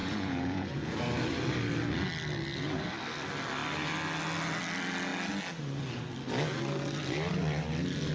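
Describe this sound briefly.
Several motocross bikes out on a dirt track, their engines revving up and dropping back as they shift, with the notes of more than one bike overlapping.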